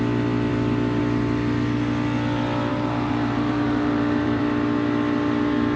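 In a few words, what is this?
compressor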